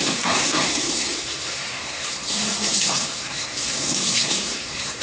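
Tap running into a bathroom sink while she rinses cleanser off her face, hands splashing water up in irregular splashes, with a sharper splash a little under half a second in.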